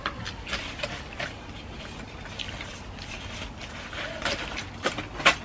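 Someone eating by hand: chewing, with scattered small clicks and rustles of food and dishes over a steady low background rumble.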